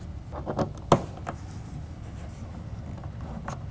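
A few faint clicks of metal parts being handled as a factory Torx bolt is fitted through a truck-bed tie-down cleat, with one sharper click about a second in, over a low steady hum.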